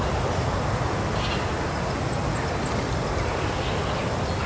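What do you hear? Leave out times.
Outdoor woodland ambience.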